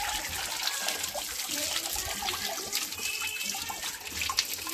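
Spring water running from a village dhara spout and splashing, a steady flow with small scattered splashes.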